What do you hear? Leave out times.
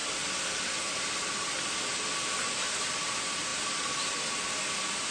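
OUYIGANG 1250-type stainless steel sheet mirror-finish polishing machine running.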